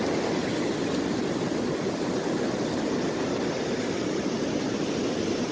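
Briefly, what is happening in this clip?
Ocean surf breaking on a sandy beach, a steady rushing roar.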